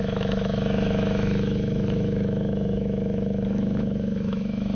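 Small kicker outboard motor running steadily at trolling speed, heard close up, a constant low drone with an even pitch.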